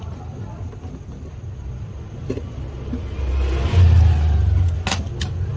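Small metal hand tools clicking and clinking against refrigerator copper tubing. A low rumble swells past the middle and fades about a second and a half later.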